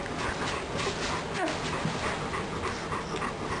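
Nine-day-old German shepherd puppies suckling at their mother, a run of many small wet clicks. One puppy gives a short squeak that falls in pitch about one and a half seconds in.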